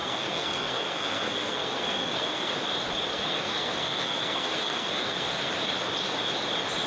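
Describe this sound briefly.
Steady insect chorus, a continuous high pulsing trill, over an even background hiss.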